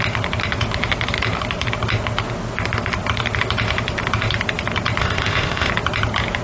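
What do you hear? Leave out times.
Typing on a mechanical keyboard with Gateron milky switches in a Tada68 aluminium case, keys clacking in fast continuous runs broken by a few short pauses.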